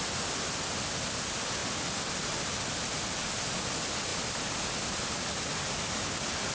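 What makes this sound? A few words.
waterfall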